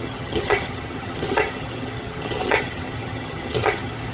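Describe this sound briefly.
Chef's knife chopping celery on a wooden cutting board.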